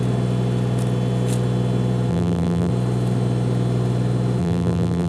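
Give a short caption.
JCB mini excavator's diesel engine running steadily while its arm holds a stone cross being lowered onto a plinth.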